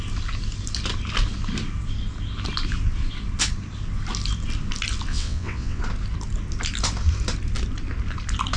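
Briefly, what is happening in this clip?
Close-up chewing and mouth sounds of people eating fish curry and rice: irregular wet clicks, smacks and bites over a low steady hum.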